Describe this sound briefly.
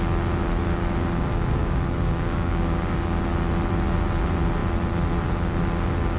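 Quicksilver Sport 2S ultralight aircraft's engine and propeller running at a steady speed, a loud, constant drone that holds one pitch throughout.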